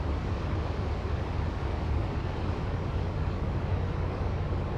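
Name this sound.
ship engine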